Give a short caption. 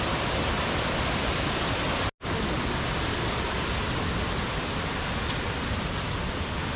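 Loud, steady rush of water from a mountain valley stream running high in heavy rain.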